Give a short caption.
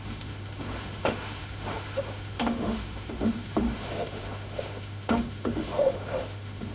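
Wooden spatula scraping and knocking against a large frying pan as fried rice is stirred and turned over a high gas flame, with a steady sizzle underneath.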